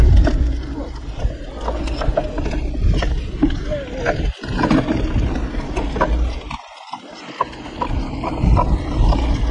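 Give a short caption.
Ride noise from an action camera on a bicycle moving along a woodland trail. Wind buffets the microphone, and tyres run over the trail while the bike rattles and clicks over bumps.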